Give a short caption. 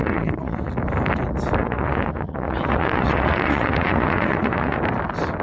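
Wind buffeting a phone's microphone.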